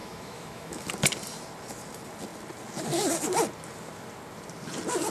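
Zipper on a motorcycle sissybar bag's main compartment being pulled shut in a few short rasping strokes, with a sharp click about a second in.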